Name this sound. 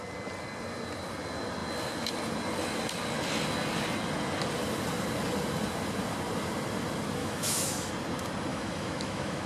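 train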